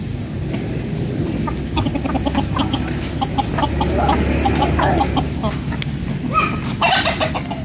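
Chickens clucking in short calls, with one louder, short outburst about seven seconds in.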